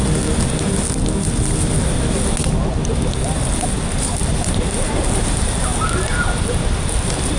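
Fire crackling in a fire pit: a steady hiss with scattered pops, the sharpest a little under two and a half seconds in.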